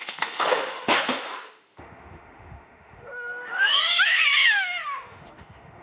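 A short burst of rapid clattering, then a cat's loud, wavering yowl that rises and falls, typical of a cat squaring up to another cat. A lower, steadier cat call starts near the end.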